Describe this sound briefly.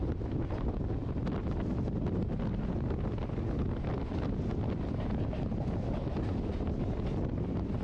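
Wind buffeting the microphone over the loud, steady rumble and dense clatter of a Mumbai suburban local train running at speed.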